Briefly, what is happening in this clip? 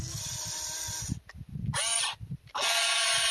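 RC model excavator's motors whining in steady tones that start and stop abruptly as the machine is worked.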